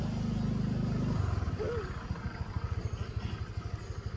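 A small engine running at low revs, a steady low rhythmic chugging. A single short rising-and-falling call sounds briefly about two seconds in.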